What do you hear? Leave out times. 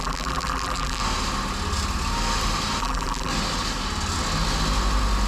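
Engine of a homemade backhoe running steadily while the boom and bucket dig, with a steady high whine over the engine sound. The engine swells a little now and then as the hydraulics take load.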